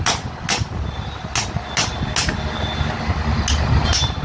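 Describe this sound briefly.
Hand hammer striking the steel chisel bit in a 5 kg electric demolition hammer, tapping the locked bit loose. It gives eight sharp metal-on-metal blows in three quick groups, two of three and one of two.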